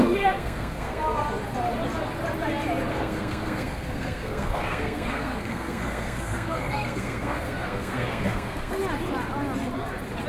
中正區黎明里, Taipei City - soundwalk
Pedestrian, Various shops voices, Walking through the underground mall, Walking through the station
Please turn up the volume a little
Binaural recordings, Sony PCM D100 + Soundman OKM II
Zhongzheng District, Taipei City, Taiwan, 28 February 2014, ~15:00